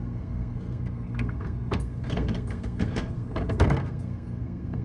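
Hinged clear plastic flap of a vending machine's pickup bay clacking open and a metal canister knocking against it as it is pulled out: a string of clicks and knocks, the loudest near the end.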